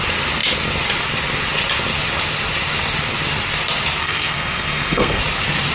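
Fish braising in an aluminium pot, sizzling steadily, with a few sharp taps scattered through.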